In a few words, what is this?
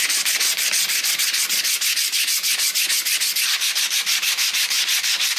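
orbital sander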